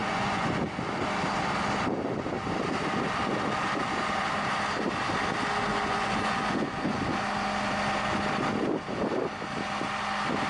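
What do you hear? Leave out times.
Caterpillar 3126 diesel engine of a grapple truck running steadily while powering the hydraulic grapple boom, a constant hum with scattered clicks and knocks as the boom swings and folds.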